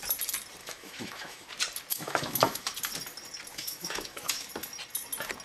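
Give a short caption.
A corgi and a cairn terrier play-wrestling on a hard vinyl floor: irregular scuffling and many small clicks of claws, with panting, coming in bouts that swell and ease off.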